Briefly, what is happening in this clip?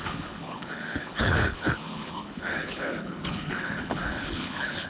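A man breathing heavily with a wheezing sound while handling a concrete pump hose.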